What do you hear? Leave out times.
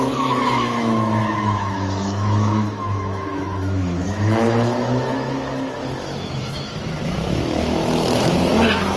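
Car engines revving hard, their pitch climbing and falling again and again.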